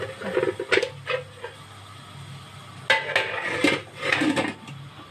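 Large aluminium cooking pot and its aluminium lid clattering and scraping as the lid is put on. There are sharp clinks a little over half a second in and a longer, louder clatter a little past halfway.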